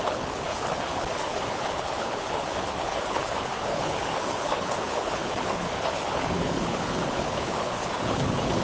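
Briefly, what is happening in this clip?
Steady rain falling, an even hiss.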